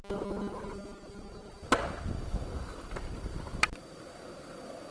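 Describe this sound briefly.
Skateboard wheels rolling on a skatepark surface.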